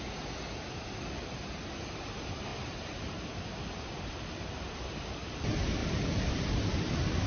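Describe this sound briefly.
Pailón del Diablo waterfall's rushing water: a loud, steady, even noise.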